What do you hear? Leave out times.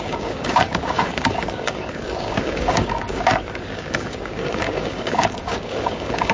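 Drivetrain of a radio-controlled scale crawler truck whirring steadily as it crawls over dry dirt clods, its motor and gears making a steady whine.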